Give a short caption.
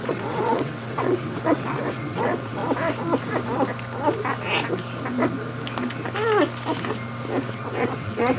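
One-week-old puppies suckling from their mother: a continual wet smacking and clicking of nursing, with a few short squeaks and grunts as they jostle at the teats.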